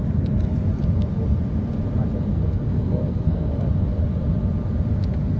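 Airliner cabin noise during the descent to landing: a steady, loud low rumble of the engines and airflow, heard from a window seat beside the wing, with a few faint clicks.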